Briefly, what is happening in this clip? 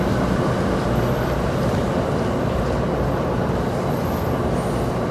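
NJ Transit commuter train rolling away from the station, a steady rumble of wheels on rails that fades slightly as the rear cab car recedes.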